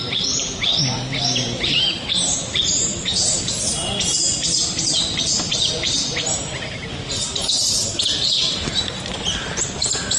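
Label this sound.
bird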